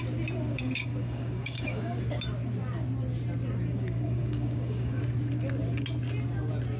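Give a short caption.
Metal fork and spoon clinking and scraping against a ceramic plate during a meal, in many short sharp clicks.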